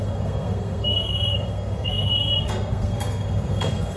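Subway door warning beeps: two high, steady beeps about a second apart as the train's doors open at a station, over the train's steady low hum. A few sharp clicks follow.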